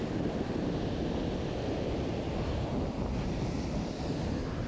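Steady wind noise on the microphone over breaking ocean surf washing up the beach.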